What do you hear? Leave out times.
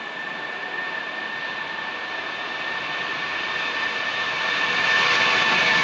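Boeing 757-300 jet engines during the take-off roll: a steady high whine over a rushing noise that grows louder throughout.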